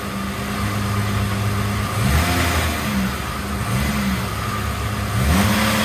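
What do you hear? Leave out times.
BMW E28 524td's 2.4-litre turbodiesel straight-six running as the car is driven slowly into the bay.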